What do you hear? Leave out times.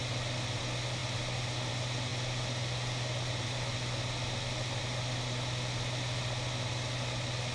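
Beriev Be-103 amphibian's twin Continental IO-360 piston engines and propellers running steadily in cruise flight, a constant low drone, with air rushing past the outside of the hull.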